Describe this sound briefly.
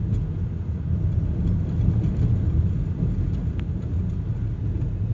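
Steady low engine and road rumble inside a moving car's cabin.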